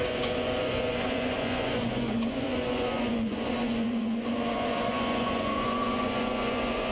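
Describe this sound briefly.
Alfa Romeo 156 WTCC race car's engine running hard under racing load, heard from inside the stripped cabin. The engine note holds mostly level, with a few small steps.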